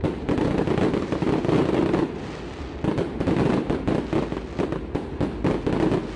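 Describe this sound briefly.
Fireworks display.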